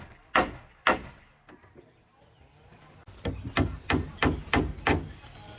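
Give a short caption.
Hammer driving nails into a timber roof frame.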